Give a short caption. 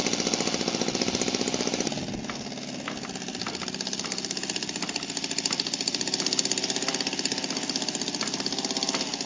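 Saito FG-57T twin-cylinder four-stroke petrol boxer engine of a large RC model Corsair, driving a 22x10 propeller.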